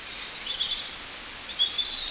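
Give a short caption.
Several songbirds singing at once: a busy chorus of high chirps, short whistles and fast trills, overlapping without pause, over a faint steady hiss.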